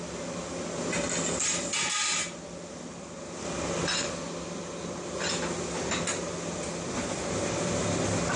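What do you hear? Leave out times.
Irregular metallic clanks and clinks of steel pipes and bending tools being handled at a manual pipe bender, over a steady low hum.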